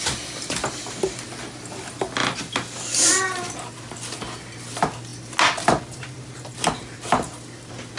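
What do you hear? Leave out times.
Kitchen knife cutting mushrooms on a cutting board: irregular knocks of the blade against the board.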